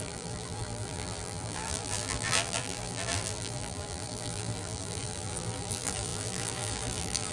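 Yeast doughnuts frying in shallow hot oil in a cast-iron skillet: a quiet, steady sizzle with scattered small crackles.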